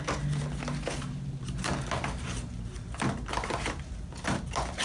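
Scattered clicks and light knocks of metal clipper blades being handled and changed over, with a 7 blade going onto the dog clipper while its motor is off.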